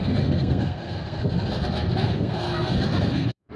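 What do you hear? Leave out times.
Indistinct voices of people talking over a steady, noisy outdoor rumble.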